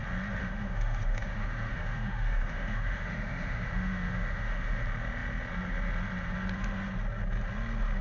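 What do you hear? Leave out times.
Speedcar engine at racing speed, heard close up from an onboard camera behind the driver. It runs loud and continuously.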